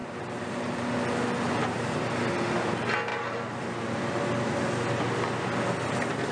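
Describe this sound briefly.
Long-front demolition excavator's diesel engine and hydraulics running under load, its pitch shifting now and then, with repeated metallic knocks, clanks and scraping as the steel roof structure is cut and pulled apart.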